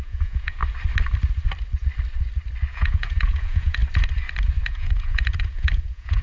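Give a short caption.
Mountain bike descending a rough dirt trail, heard from a camera riding on the bike: a heavy, continuous rumble of the tyres over the ground and air buffeting the microphone, broken by frequent sharp rattles and clicks from the bike as it bounces.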